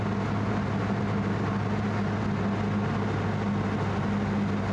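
Small airplane's engine and propeller droning steadily, heard inside the cabin on a night approach.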